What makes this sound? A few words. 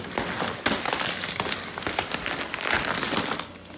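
plastic packaging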